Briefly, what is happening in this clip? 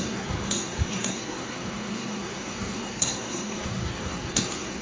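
Metal fork clinking and scraping against a ceramic plate as food is scooped, about six sharp clinks spread unevenly through, over a steady electric fan hum.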